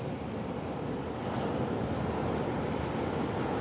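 Ocean surf washing against a rocky shore, a steady rush that swells a little in the middle, with wind on the microphone.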